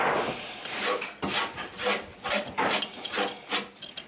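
Repeated rasping, scraping strokes, roughly two a second.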